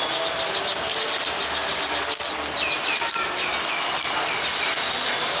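Tortoise biting and tearing at a zucchini leaf: a few sharp crunchy clicks, the loudest about two and three seconds in. Small birds chirp in the background, with a quick run of short falling chirps midway.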